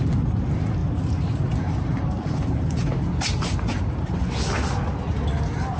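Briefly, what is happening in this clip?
Walking sounds on pavement over a steady low rumble, with a few scattered light clicks.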